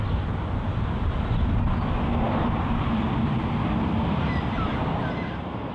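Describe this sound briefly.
Low, steady rumble of a distant Airbus A330-300 jet airliner on approach, mixed with wind buffeting the microphone.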